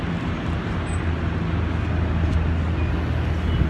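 Steady low drone of a motor vehicle engine with road noise, the low hum strengthening somewhat after the first second.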